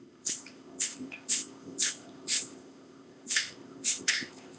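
Kitchen shears snipping fresh green onion, about eight short snips roughly two a second, with a pause of about a second near the middle.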